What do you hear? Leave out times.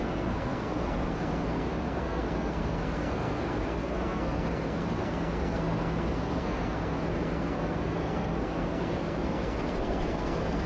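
Steady rumble of the passing ultra-large container ship Ever Alot.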